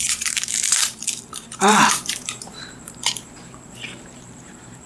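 Plastic straw wrapper being torn and crinkled, and a drinking straw pushed into a small paper juice carton of Maaza mango drink, with a few sharp clicks, one loud about a second in. A short voice sound about two seconds in; the rest is quieter, with scattered small ticks.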